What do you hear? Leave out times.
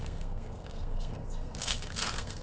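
Foil trading-card pack wrappers crinkling as a gloved hand pulls a pack from the stack.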